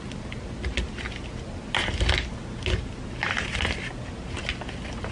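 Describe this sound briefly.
Wooden chopsticks stirring natto in a plastic tray, giving irregular clicks and taps against the tray.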